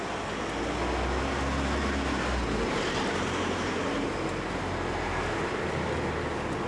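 Street traffic noise: vehicles passing, with a low rumble that swells about a second in and eases after about three seconds.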